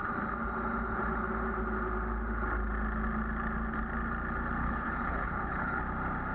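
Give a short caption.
Sport motorcycle's engine running at a steady cruising pace, picked up by a camera mounted on the bike, with wind rush over the fairing.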